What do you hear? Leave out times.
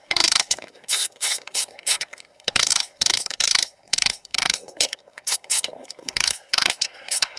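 Cordless power driver sinking screws into the timber beams of the base, running in many short ratcheting bursts that stop and start throughout.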